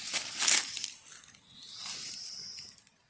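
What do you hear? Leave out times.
Dry bamboo leaves and leaf litter crunching and crackling as someone pushes through them, in two loud stretches with sharp snaps. Between them a high steady buzz starts and stops.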